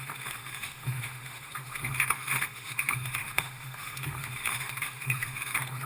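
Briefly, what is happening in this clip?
Water lapping and splashing against the hull of a kayak under way, in short uneven surges, over a low steady rumble.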